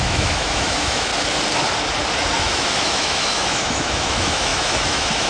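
Steady rushing of a shallow river pouring over a low weir, under wind rumbling on the camcorder microphone that buffets hardest in the first half-second.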